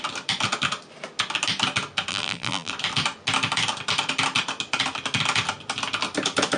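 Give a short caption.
Typing on a Thermaltake Argent K5 RGB mechanical keyboard with Cherry MX Speed Silver linear switches.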